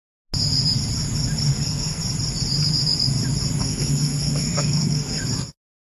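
Crickets chirping in a steady, pulsing chorus over a low hum; the sound cuts in just after the start and stops abruptly near the end.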